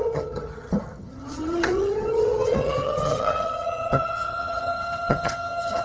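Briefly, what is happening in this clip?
Alarm siren wailing.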